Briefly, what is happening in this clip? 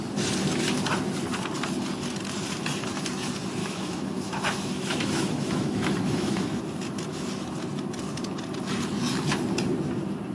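A steady, loud low rumble of room noise runs throughout, with papers rustling and small clicks and knocks scattered over it.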